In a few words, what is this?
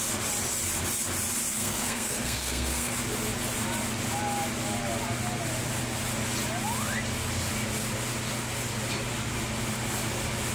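floor scrubbing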